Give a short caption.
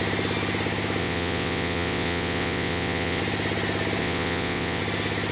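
Vertical band sawmill running: a steady mechanical hum.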